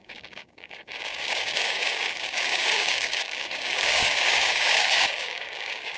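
Hand rubbing paper-backed transfer lettering onto a boat hull: a dry rustling and crinkling of the paper that starts about half a second in, holds for a few seconds and tails off near the end.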